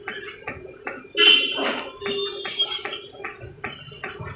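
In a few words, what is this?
ticking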